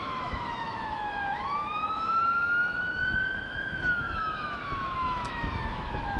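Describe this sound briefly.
Fire engine pulling away with its engine running.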